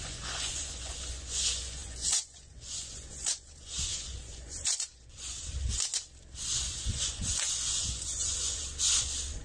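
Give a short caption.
Objects being crushed under a car tyre: a run of crackling and crunching with sharp pops and cracks.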